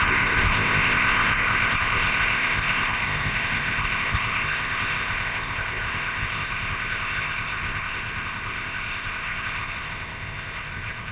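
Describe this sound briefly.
Scooter on the move: its engine and the wind rushing past the handlebar-mounted camera make a steady noisy rush.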